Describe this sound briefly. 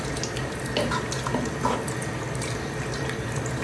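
Evaporated milk poured from a can into a pot of thick cream sauce while a wooden spoon stirs it: a soft steady trickle of liquid with scattered small clicks of the spoon.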